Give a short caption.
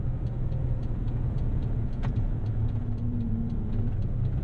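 Heavy rigid truck's diesel engine running steadily while driving, heard from inside the cab, with a faint, fast, even ticking over it.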